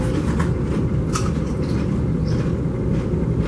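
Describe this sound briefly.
Scattered crunches and crackles of Doritos Blaze tortilla chips being bitten and handled from their foil bags, a few sharp ones at irregular moments, over a steady low background hum.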